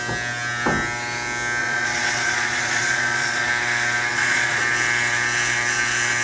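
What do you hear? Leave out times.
Corded electric hair clippers buzzing steadily as they cut through hair on a man's head.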